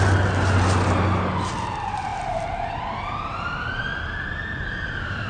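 A siren wailing in one slow cycle: falling in pitch, climbing again about halfway through and falling near the end. A low steady hum under it fades out about one and a half seconds in.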